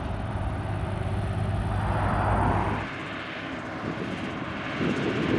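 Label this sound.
tractor engine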